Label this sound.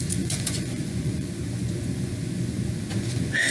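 room tone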